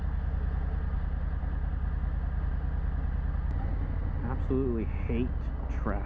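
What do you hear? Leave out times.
Harley-Davidson Low Rider S's Milwaukee-Eight V-twin running steadily under way at low road speed.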